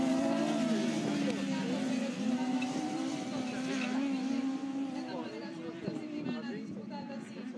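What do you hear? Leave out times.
Several off-road race-car engines revving on a dirt track, their pitch rising and falling as they accelerate and lift off for corners.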